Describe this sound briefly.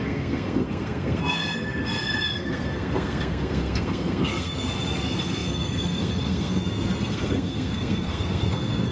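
A Norfolk Southern work train of camp cars and maintenance-of-way equipment rolling slowly past, with a steady rumble of railcars. Its steel wheels squeal on the rails in several high tones that come and go.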